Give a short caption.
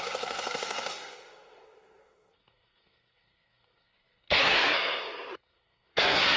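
FN FNC 5.56 mm rifle firing on full automatic.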